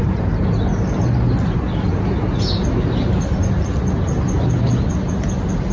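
Outdoor ambience: a steady low hum under a faint high chirp that repeats evenly about three times a second, with one brief, louder chirp about two and a half seconds in.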